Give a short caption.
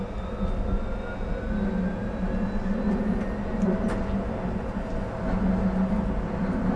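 Electric tram running along the track, heard from the driver's cab.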